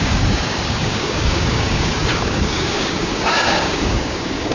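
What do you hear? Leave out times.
A steady rush of water with the sound of surf and of water running over rock.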